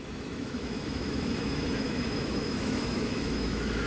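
Air stones in a fish tank bubbling hard, a steady rush of aerated water that grows a little louder, with a low rumble coming in near the end.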